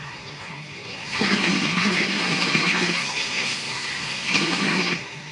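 Water running from a kitchen tap for about four seconds, starting a little over a second in and shutting off near the end.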